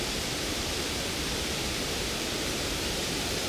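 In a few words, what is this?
weir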